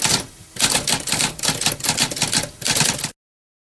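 Typewriter typing: a quick run of key strikes clacking, with a brief pause just before the first second. It cuts off abruptly a little over three seconds in.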